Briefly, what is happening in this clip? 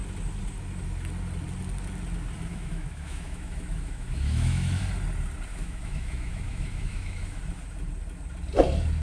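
Engine of a hardtop 4x4 pickup laden with oil palm fruit bunches, running at low revs as it crawls through tall grass. A few short knocks and rattles break in.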